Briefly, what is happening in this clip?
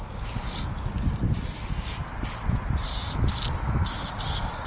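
Aerosol spray paint can hissing in many short on-off bursts of varying length as a black outline is sprayed, over a low rumble of wind on the microphone.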